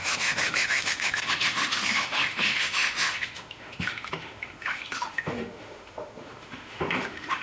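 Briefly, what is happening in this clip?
Stiff bristle brush scrubbing turnips in a basin of water.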